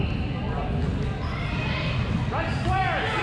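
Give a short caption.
Basketball dribbled and bouncing on a gym's hardwood court during play, with players and onlookers calling out over it in a large hall.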